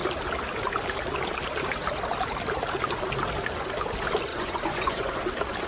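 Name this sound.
sunbird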